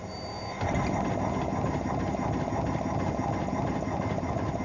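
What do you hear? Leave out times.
Outside cylinders of a 5-inch gauge Royal Scot model steam locomotive chassis running on compressed air, the inside cylinder disconnected.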